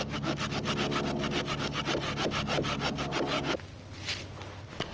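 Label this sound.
hand saw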